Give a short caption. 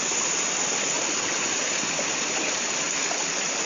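Small stream running and splashing down over boulders in little cascades: a steady, even rush of water.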